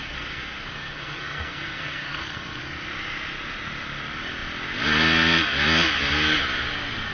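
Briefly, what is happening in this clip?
Dirt bike engine running as the bike rides along a gravel track, heard from on the bike with a steady rush of engine and wind noise.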